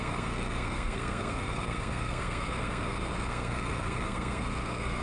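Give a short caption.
Steady rush of a shallow mountain river running over stones and a riffle, with a couple of faint ticks.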